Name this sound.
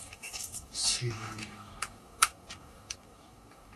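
plastic parts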